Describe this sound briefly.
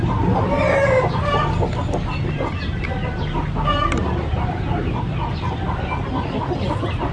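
Chickens clucking in short, repeated calls.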